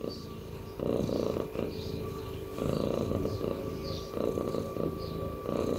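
Domestic cat purring, the rough low purr swelling in waves about every second and a half.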